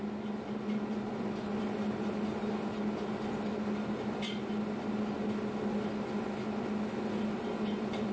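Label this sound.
welder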